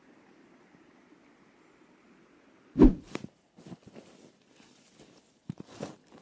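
A steel spade driven into grassy soil: a heavy thud about halfway through, then a run of crunching and scraping as the blade cuts through turf and roots.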